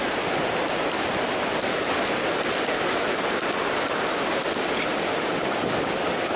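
Irregular light crackling and ticking of dry leaves and twigs being handled, over a steady background hiss.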